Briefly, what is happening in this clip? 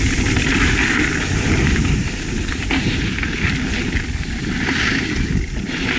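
Mountain bike descending a dirt trail at speed: tyres rolling over the dirt and the bike rattling and knocking over bumps, with wind rushing across the camera microphone.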